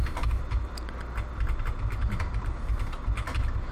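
Computer keyboard keystrokes: quick, irregular clicks of keys being pressed while lines of code are deleted, over a low steady hum.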